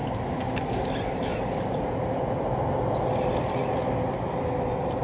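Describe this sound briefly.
Electric kayak motor running steadily, a low even hum.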